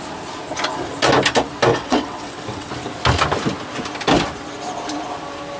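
A run of sharp wooden knocks and clatters, about five in all, the loudest near the start, as the hinged wooden shutter over a bird hide's viewing slit is handled and opened.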